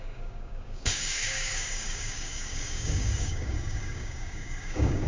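Sudden burst of compressed-air hiss from a Seibu 2000 series train's pneumatic system, starting about half a second in and fading away over a few seconds, over the steady low rumble of the car, with two low thuds partway through.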